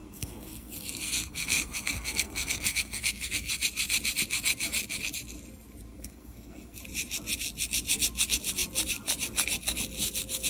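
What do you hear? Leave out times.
A soft toothbrush scrubbing a pig's teeth.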